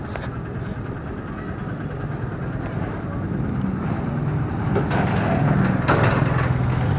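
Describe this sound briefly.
Small motorcycle's engine running as it rides along a street, its pitch shifting and slowly growing louder, with a few sharp clicks.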